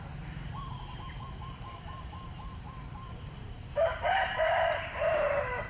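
A rooster crowing once, a loud multi-part crow starting about three and a half seconds in, its last note drawn out and falling. Before it, a faint quick run of short chirps.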